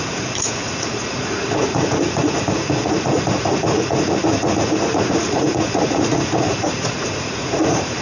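Pen writing on notebook paper: a faint run of quick scratching strokes through the middle, with a single sharp tick shortly before and a short knock near the end.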